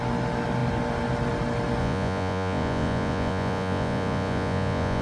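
Steady mechanical hum with a constant hiss: a few held tones over an even noise, unchanging.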